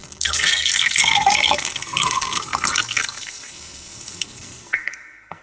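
Water pouring and trickling with splashes and drips, fading out about four and a half seconds in.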